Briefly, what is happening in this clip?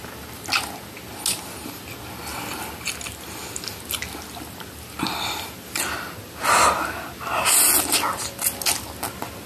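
Close-up eating sounds.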